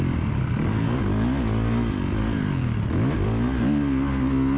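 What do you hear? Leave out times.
Kawasaki motocross bike's engine, heard close up from the bike, revving hard and dropping away over and over as the rider accelerates, shifts and backs off for corners.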